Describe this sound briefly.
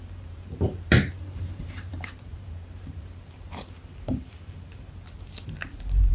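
Plastic zip bag crinkling and crackling in the hand as thick slime mixture is squeezed out of it into a plastic bowl, with scattered sharp crackles and a couple of soft low thumps.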